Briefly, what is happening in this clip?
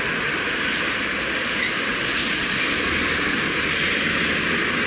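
Steady background noise, like a constant hiss or rumble.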